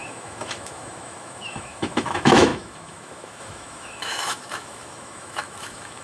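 A flat pry tool handled and scraped along the edge of asphalt shingles as they are worked loose: a louder scrape about two seconds in, a short rasp a couple of seconds later, and light clicks between.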